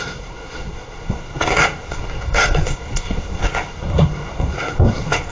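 Three short, high squeaks about a second apart, then low thuds, the sharpest about five seconds in: drum kit hardware being shifted, then the bass drum struck.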